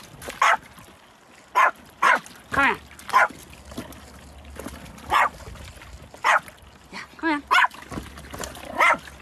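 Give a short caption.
Pomeranian puppy barking: short, sharp single barks in irregular runs, about twenty in all.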